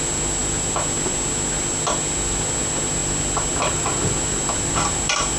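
Irregular light metallic clicks of a pick working the pin tumblers of a five-pin euro cylinder lock under tension, the pins clicking as they are lifted and spring back, with a sharper click about five seconds in.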